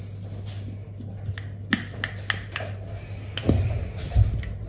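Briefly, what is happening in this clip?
Small kitchen handling sounds.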